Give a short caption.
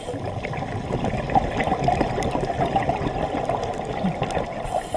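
Scuba regulator breathing underwater: a brief high hiss on each inhale and a longer rush of bubbles on each exhale, repeating through several breaths.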